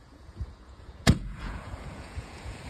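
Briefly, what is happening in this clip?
Consumer firework canister shell fired from its mortar tube.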